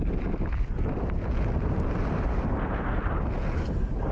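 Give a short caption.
Wind buffeting a camera microphone on a mountain bike at speed, a steady loud rush with a heavy low rumble from the bike rolling over the dirt trail.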